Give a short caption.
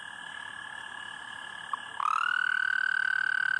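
A loud, steady, high-pitched call from a night-calling animal.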